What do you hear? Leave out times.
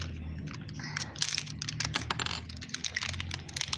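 Small plastic candy packaging being handled and pried open by hand: a dense run of quick small clicks and crinkles, over a faint low steady hum.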